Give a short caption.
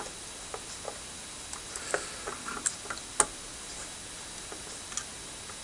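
Scattered, irregular light clicks and taps of a jeweler's screwdriver and fingertips working the screw terminals of a RAMPS 1.4 3D-printer control board, over a steady hiss.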